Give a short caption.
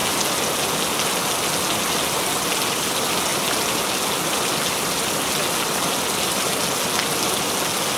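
Steady rain falling on leafy foliage: an even hiss with scattered drop ticks.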